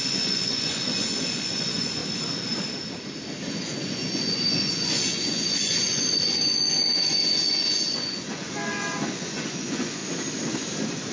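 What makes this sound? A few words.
train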